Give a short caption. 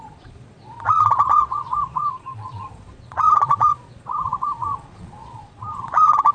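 Zebra dove (perkutut) singing.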